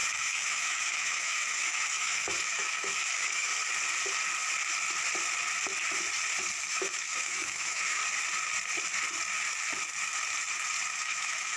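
Garlic, ginger and onion paste sizzling steadily in hot mustard oil, with light scrapes and taps of a spatula against the pan now and then.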